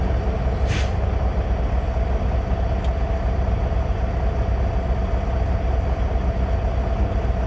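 Semi truck's diesel engine idling, a steady low drone with a steady hum over it, heard from inside the sleeper cab. A brief sharp sound cuts in about half a second in.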